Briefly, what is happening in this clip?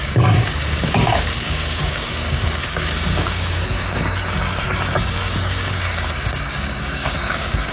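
Tilapia fillets sizzling steadily as they fry in oil in a skillet. A few sharp knocks of the spatula and tongs against the pan.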